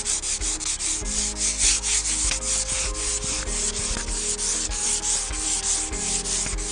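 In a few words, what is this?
sandpaper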